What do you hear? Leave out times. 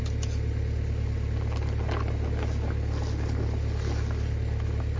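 Hydraulic excavator's diesel engine running steadily, with scattered knocks and clatter of crushed stone as the bucket works the rock.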